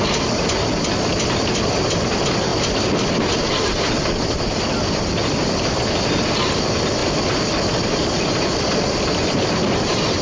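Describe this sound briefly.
Running sound in the cab of a 1925 Belgian-built steam locomotive under way: a steady hiss of steam, with the wheels clicking evenly over the rail joints.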